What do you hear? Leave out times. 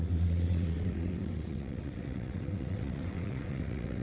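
Vehicle engine running in slow stop-and-go traffic, heard from inside the vehicle.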